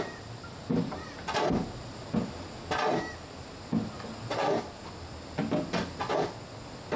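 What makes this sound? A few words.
broom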